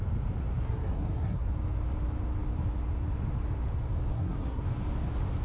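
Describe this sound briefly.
A car driving, with steady low engine and road rumble and wind buffeting the microphone.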